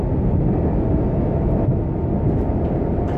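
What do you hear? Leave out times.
Interior running noise of a Stockholm Metro C15 train underway: a steady rumble of wheels on rail with a constant hum and scattered clicks.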